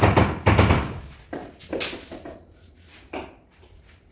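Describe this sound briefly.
Mallet tapping large porcelain floor tiles to bed them into the mortar.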